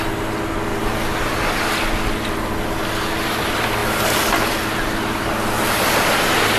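Sea water rushing and splashing along a sailing yacht's hull and bow as it pushes through a choppy sea, with wind on the microphone and a steady low drone underneath. One brief knock comes a little past halfway.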